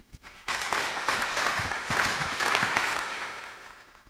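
Audience applauding, faint, starting under a second in and dying away near the end.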